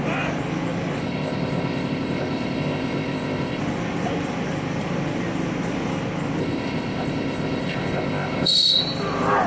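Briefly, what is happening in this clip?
Steady murmur of a large crowd of spectators.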